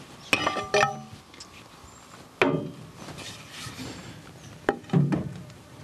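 A steel mattock head and a wooden handle being set down and handled on a steel workbench: several clanks and knocks, the first couple ringing briefly like struck metal.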